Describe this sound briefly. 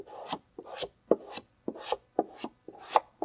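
Felt-edged vinyl squeegee rubbed in quick short strokes over a freshly laid vinyl stripe on a car door, pressing the film down onto the panel.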